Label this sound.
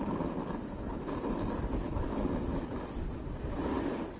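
skis on snow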